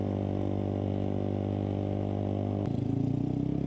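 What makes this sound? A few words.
motorcycle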